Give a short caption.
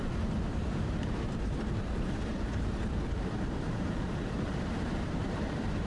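Car driving on wet asphalt, heard inside the cabin: a steady, loud rumble of tyres and engine.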